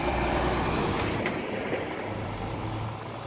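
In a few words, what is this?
truck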